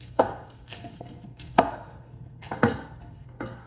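A kitchen knife chopping through a bundle of asparagus stalks onto a wooden cutting board, trimming off the woody ends. There are several separate, unevenly spaced strikes, the loudest a little under two seconds in.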